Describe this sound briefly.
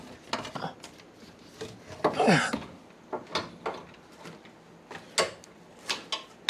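Scattered clicks and clanks of hand tools working on the bumper bolts.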